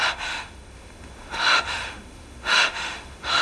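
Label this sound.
breathing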